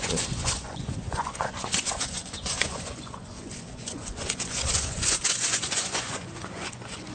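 Labrador Retriever puppies scampering over dry fallen leaves and grass, a busy run of crisp crackles and rustles under their paws.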